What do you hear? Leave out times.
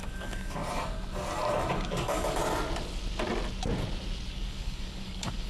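Metal tongs stirring Swedish meatballs in an orange enamelled cooking pot, with several sharp clinks of the tongs against the pot and the sauce sizzling on the heat.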